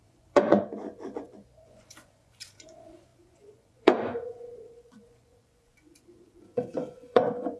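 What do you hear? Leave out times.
Full aluminium drink cans being lifted out of a plastic bag and set down one by one on a wooden table: about a dozen separate knocks and clinks, some ringing briefly.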